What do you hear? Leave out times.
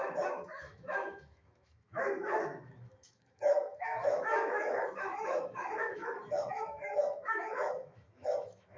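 Several dogs barking in a shelter kennel block, a near-continuous din of overlapping barks that drops away briefly a few times.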